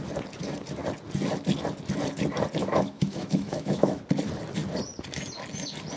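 Stone pestle grinding dried guajillo chiles, garlic and spices in a volcanic-stone molcajete: an irregular run of rough scraping and crunching strokes.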